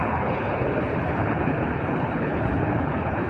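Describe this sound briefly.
Aircraft engine noise fading away as the plane moves off: a broad rushing sound that dies down steadily.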